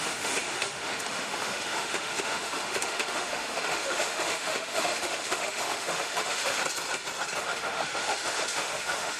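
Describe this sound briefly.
A Ty2 2-10-0 steam locomotive passing with its train, its running noise and steam hiss growing louder as it approaches.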